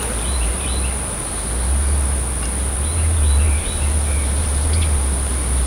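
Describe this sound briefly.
Outdoor ambience: a steady high-pitched insect drone, with short chirps in small groups, likely birds, and a low rumble underneath.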